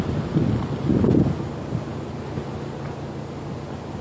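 Wind buffeting the microphone with rustling handling noise, and a single thump about a second in. After that it settles to a quieter, steady low rumble.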